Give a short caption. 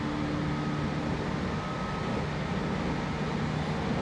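Inside the cabin of a JR Kyushu 813 series electric train at speed: steady rumble of wheels on rail, with a low motor hum that steps up in pitch a few times as the train gathers speed.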